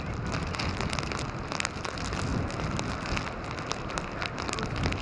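Hurricane wind-driven rain and sea spray with storm-surge waves breaking over a seawall: a dense, steady hiss full of sharp crackling taps over a low rumble.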